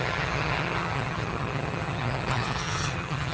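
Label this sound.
machine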